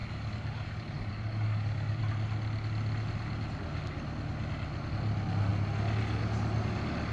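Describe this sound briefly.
Miniature railway locomotive running along the track toward the camera, a steady low engine-like drone that grows louder as it nears.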